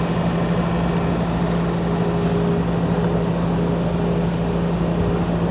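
Steady low mechanical hum at a constant pitch, like a machine or engine running without change.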